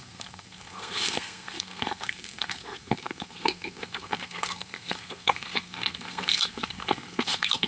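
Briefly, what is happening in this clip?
A person chewing a mouthful of curry burrito in a tortilla wrap close to the microphone: a steady run of wet, crunchy mouth clicks.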